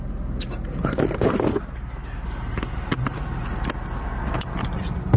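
Steady low engine hum inside a Jeep's cabin, with scattered clicks, scrapes and knocks from the camera being handled and moved. There is a short burst of voice about half a second in.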